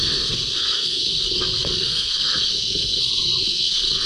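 A steady, high-pitched insect chorus droning without a break.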